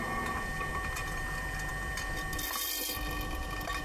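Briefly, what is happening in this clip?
Underwater sound of a pool during an underwater hockey game: a steady hum made of several thin tones, with irregular sharp clicks and knocks throughout.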